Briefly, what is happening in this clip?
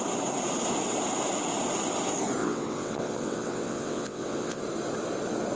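Handheld gas torch burning with a steady hiss as it heats a thread-locked screw to soften the Loctite.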